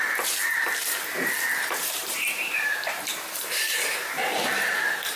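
Fingers squishing and mixing wet rice with leafy greens on a steel plate, then a mouthful taken and chewed about three and a half seconds in. Crows caw repeatedly in the background throughout.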